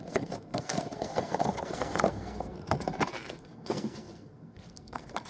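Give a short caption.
Plastic shrink wrap being torn off a box of trading cards and the card packs handled: a long run of irregular crinkling, tearing and rustling.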